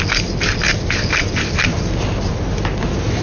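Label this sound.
pepper grinder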